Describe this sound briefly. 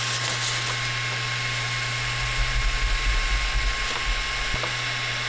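A steady low electrical hum from the powered-on Voxelab Aquila 3D printer.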